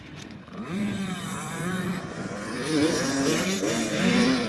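Dirt bike engines revving as motocross bikes ride the track, the pitch rising and falling with the throttle and shifts. It starts about a second in and grows louder about three seconds in.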